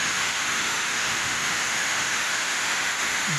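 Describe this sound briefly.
Heavy rain pouring steadily onto a flooded street: a dense, even hiss of rainfall with no break.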